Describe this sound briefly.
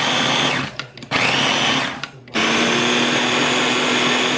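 Ninja food chopper grinding Oreo cookies into fine crumbs.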